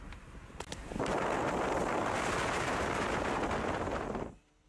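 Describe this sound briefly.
Road and wind noise inside a moving car.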